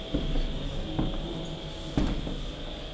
basel, dreispitz, shift festival, installation in zugwagon 01
soundmap international
social ambiences/ listen to the people - in & outdoor nearfield recordings